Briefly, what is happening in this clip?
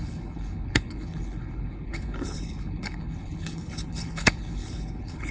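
Hand hoe chopping and scraping into soil.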